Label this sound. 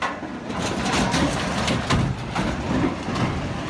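bridge collapse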